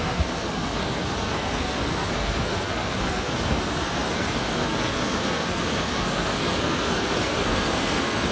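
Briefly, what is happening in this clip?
Waterfall pouring over stepped rock ledges into a pool: a steady, unbroken rush of falling water.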